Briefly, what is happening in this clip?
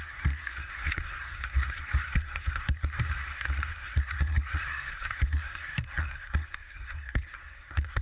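Downhill mountain bike riding over a rough dirt and rock trail, heard from a helmet-mounted camera: wind buffeting the microphone with a low rumble, tyre hiss, and frequent sharp knocks and rattles as the bike hits bumps and rocks.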